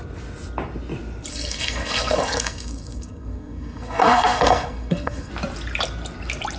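Water poured from a soup can into a glass Pyrex measuring cup of creamed soup, loudest about four seconds in with a splash and a clink, then a metal spoon clicking against the glass as the mix is stirred.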